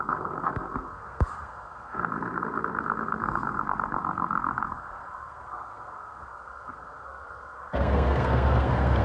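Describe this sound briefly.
A muffled stretch.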